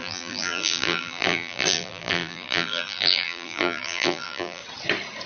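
Flat steel spatula striking and scraping a heavy black iron pan while mashing boiled potatoes into pav bhaji gravy: a string of irregular metal knocks, about two a second.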